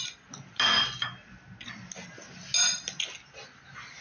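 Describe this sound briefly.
A plastic spoon clinks against a ceramic bowl several times, each clink ringing briefly. Between the clinks come softer sounds of noodles being slurped and eaten.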